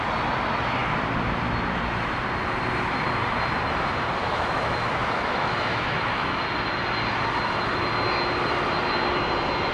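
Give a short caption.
Boeing 767-300 freighter's jet engines running as the airliner rolls slowly by after landing: a steady roar with a high whistling whine.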